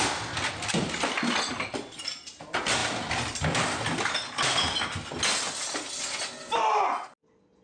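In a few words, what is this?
gas lighter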